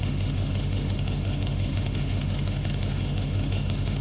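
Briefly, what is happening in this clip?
Muscle car engine idling steadily in a large room, a deep, even throb with no revving.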